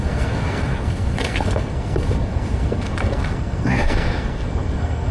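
Water splashing and sloshing in the muddy shallows at the river's edge, with a few small splashes and one big splash about three and a half seconds in, over a steady low rumble of wind on the microphone.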